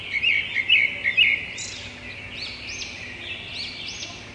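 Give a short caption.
Birds chirping in quick clusters of short, high notes over a faint steady hum.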